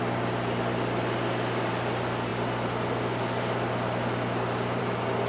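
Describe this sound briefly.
Steady low engine drone under an even hiss, with no change in pitch or loudness.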